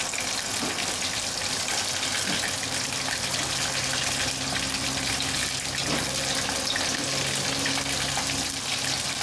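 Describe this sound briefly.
Bone-in beef short-rib pieces deep-frying in hot oil: a steady, dense sizzle, with the pieces stirred and turned with chopsticks.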